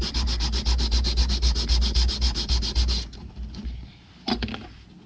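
Small wooden craft piece rubbed back and forth by hand on a sanding pad to sand its bottom flat, in quick even strokes that stop about three seconds in. A short light knock follows about a second later.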